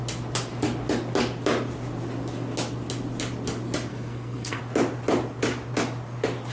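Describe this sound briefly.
Shoemaker's hammer tapping a hand-lasted sneaker upper and its lasting tacks: a long run of sharp, light taps at an uneven pace, some in quick twos and threes.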